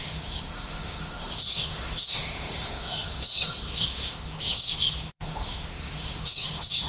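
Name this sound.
birds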